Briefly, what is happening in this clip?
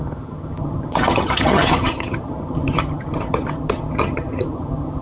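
Crackling and clicking of a large plastic drink bottle being handled and drunk from.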